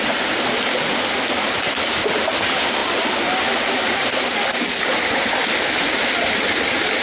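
Steady rush of creek water, with a few sharp clicks of footsteps on loose river stones about one and a half seconds in.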